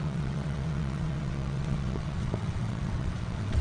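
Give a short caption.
Engine and road noise inside a moving vehicle's cabin: a steady low drone over tyre hiss.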